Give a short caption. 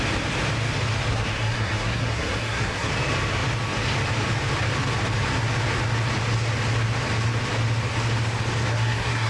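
Norfolk Southern diesel-electric locomotives passing with a train of hopper cars, their engines making a loud, steady low drone.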